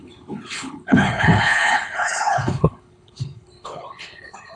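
A rooster crowing once, one long call lasting about a second and a half, starting about half a second in. Around it are scattered short knocks and clicks.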